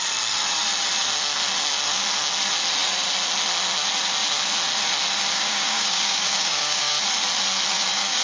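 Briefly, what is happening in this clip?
Makita angle grinder with a five-inch cutting disc slicing through square steel tubing: a steady cutting noise with the motor's whine sagging under load.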